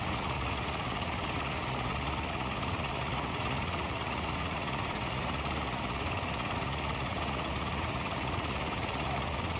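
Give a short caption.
Engine-driven rice thresher running loud and steady, its drum threshing rice stalks that are fed into it by hand.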